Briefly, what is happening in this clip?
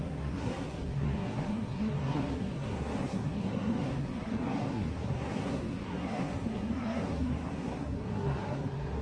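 Wind turbine running close up: a steady low hum with a regular swooshing pulse as the blades pass.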